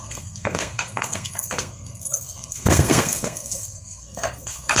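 Hard plastic parts of a toddler tricycle clicking, rattling and knocking as they are handled and fitted together during assembly, with a heavier thud about three seconds in and another knock near the end.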